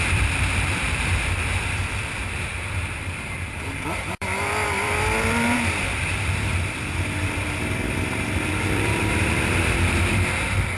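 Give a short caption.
1994 Honda CBR600F2's inline-four engine running under way, its pitch rising and falling as the rider works the throttle through the bends, with heavy wind noise over the camera microphone.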